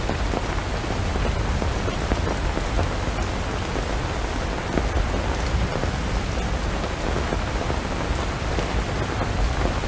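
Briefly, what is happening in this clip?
Steady rain falling, with individual drops striking close by in scattered clicks.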